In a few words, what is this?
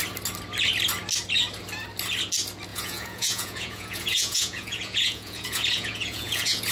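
parakeet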